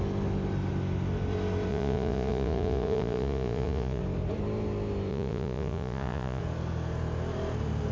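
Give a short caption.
KTM RC8's V-twin sport-bike engine heard from an onboard camera at racing speed. It revs up through the gears and drops in pitch under braking and downshifts.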